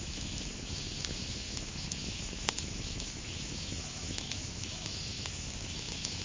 Sound effects > Natural elements and explosions
Quema eucalipto Valparaiso
Ambient. Fire burning eucaliptus.